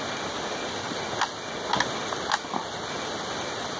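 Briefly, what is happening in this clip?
A handful of short, sharp metallic clicks from an M1A rifle's action being worked by hand, over a steady outdoor hiss. The plastic training rounds do not cycle the semi-automatic action by themselves, so it has to be cycled manually.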